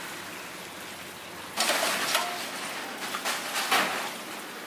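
Soaked soybeans being scooped with a metal saucepan in a plastic basin, with water sloshing and splashing over the beans. A steady wet hiss gives way to louder, uneven splashing and bean rattle from about two seconds in, easing off near the end.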